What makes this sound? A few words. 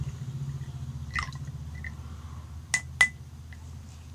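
glass tumbler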